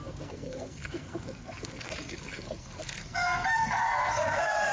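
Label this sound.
rooster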